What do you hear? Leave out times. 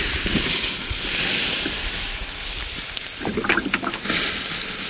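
Water poured from a plastic jug onto campfire embers, hissing and sizzling as it douses the fire.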